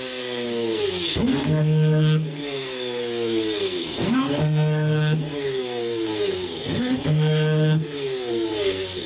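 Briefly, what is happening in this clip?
Small 24-volt DC motor of a homemade mini drill press running.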